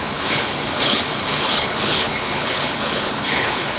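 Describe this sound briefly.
Airbrush spraying paint onto a plastic scale-model part: a steady hiss of air and paint.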